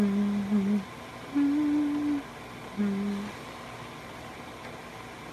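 A woman humming three short notes with her mouth closed: a low note lasting about a second, a higher note, then a brief return to the low note.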